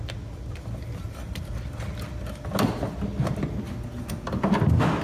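Clicks and knocks of plastic wiring-harness connectors and dash parts being handled: faint ticks at first, a sharp click about two and a half seconds in, then a cluster of knocks near the end.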